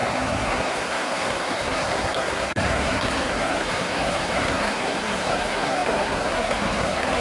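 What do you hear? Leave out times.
Fast-flowing muddy river rushing steadily, with a few faint clicks.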